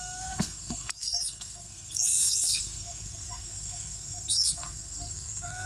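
Short, high-pitched squeaky animal calls, each rising and falling in pitch: one just over a second in, the longest and loudest about two seconds in, and a brief one near the five-second mark. A sharp click comes shortly before the first call.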